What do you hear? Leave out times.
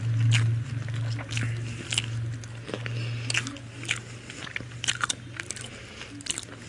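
Close-up chewing and lip-smacking of a man eating rice and fish curry by hand, with many short wet mouth clicks scattered through.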